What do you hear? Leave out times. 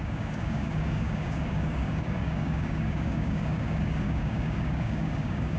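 Steady running noise of a Chinese high-speed train at speed, heard inside the passenger cabin.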